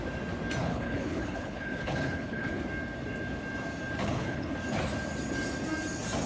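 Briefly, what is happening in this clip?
Freight train of autorack cars rolling past at a grade crossing: a steady rumble of steel wheels on rail.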